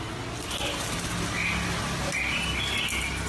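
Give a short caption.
Caged oriental magpie-robin giving short chirping calls.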